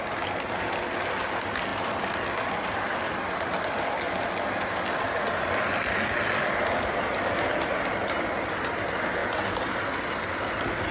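Model train cars rolling along their track: a steady running noise with many scattered small clicks.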